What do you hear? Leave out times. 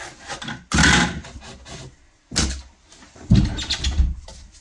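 Hand sanding and handling of a painted wooden cabinet door: a few separate rubbing strokes of sandpaper on the wooden frame.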